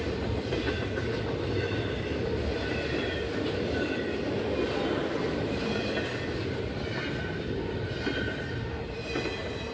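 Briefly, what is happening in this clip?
Double-stack intermodal well cars of a freight train rolling through a grade crossing, wheels clacking over the rails, while the crossing bell rings in a steady rhythm.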